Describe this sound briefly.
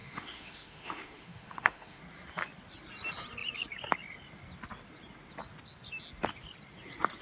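Insects chirring in one steady, high, even tone.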